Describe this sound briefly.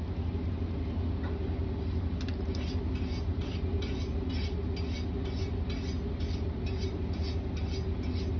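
A steady low mechanical hum runs under light clinks of plates and bowls on a steel counter.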